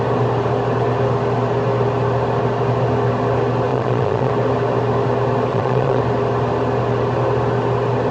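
Steady machine hum with a low drone and an even hiss, the constant running noise of a fan-type appliance in a small room.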